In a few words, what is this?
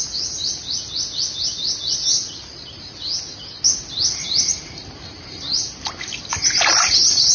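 outdoor ambience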